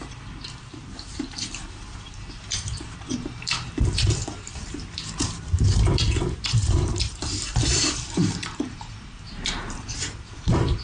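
Close-up eating sounds: wet chewing and mouth smacks, with scattered clicks and soft knocks from a hand working food in a metal bowl.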